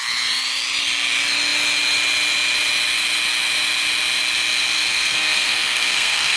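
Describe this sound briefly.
Variable-speed Dremel rotary tool with a 90-degree right-angle attachment, spinning a plastic-rated cutting wheel at relatively low speed to cut a lengthwise slot in a molded plastic HVAC cover. It gives a loud, steady whine that starts up suddenly at the outset, its pitch sagging slightly now and then as the wheel bites into the plastic.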